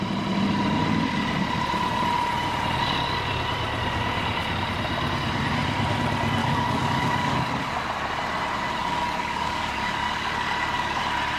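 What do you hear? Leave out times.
Kawasaki Concours 14's 1,352 cc inline-four engine idling steadily.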